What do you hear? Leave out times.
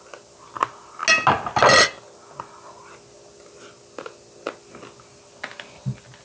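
A glass plate set down onto a plastic bowl.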